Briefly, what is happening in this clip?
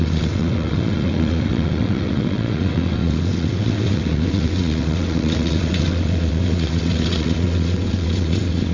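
Takeuchi TL130 compact track loader's diesel engine running steadily under load while its hydraulic forestry mulcher drum spins. Crackling and splintering come and go as the mulcher chews through brush.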